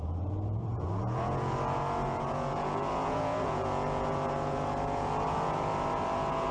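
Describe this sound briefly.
Loud engine sound from a string of car clips, running and revving.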